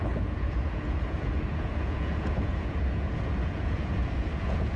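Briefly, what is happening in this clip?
Steady road noise inside a car's cabin at highway speed: tyres on the bridge deck with a low rumble underneath, unchanging throughout.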